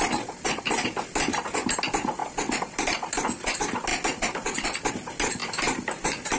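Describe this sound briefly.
Small hammer rapidly tapping a carving chisel into wood, a fast, unbroken run of light taps.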